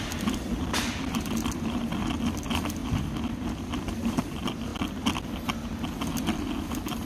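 Large supermarket's background noise: a steady low rumble with many scattered clicks and rattles.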